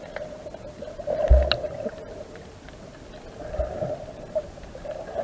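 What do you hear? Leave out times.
Muffled underwater sound of moving water picked up by a submerged camera.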